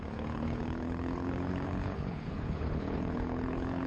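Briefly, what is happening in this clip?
KTM 690 SMC R's single-cylinder engine, breathing through a Sebring exhaust with no dB-killer, heard on board as the bike is ridden. The engine note rises and falls again and again as the throttle opens and closes through the bends.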